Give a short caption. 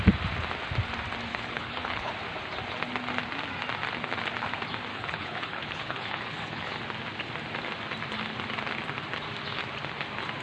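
Heavy rain falling steadily on garden plants and ground, a dense patter of drops.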